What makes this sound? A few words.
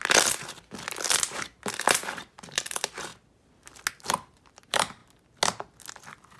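slime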